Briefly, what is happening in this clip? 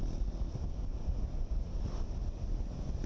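Wind buffeting the microphone of a motorcycle on the move, over the steady drone of motorcycle engines, with engine revs rising and falling now and then.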